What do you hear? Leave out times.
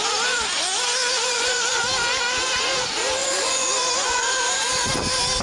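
Several radio-controlled off-road model cars racing, their small engines buzzing and whining, rising and falling in pitch as they accelerate and brake.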